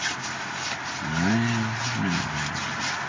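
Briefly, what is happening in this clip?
Hands working a fitting on the truck's hydraulic line underneath the transmission.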